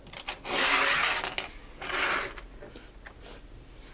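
Loose plastic LEGO pieces clattering and clicking as a hand picks through them, in two short bursts about a second apart, followed by a few lone clicks.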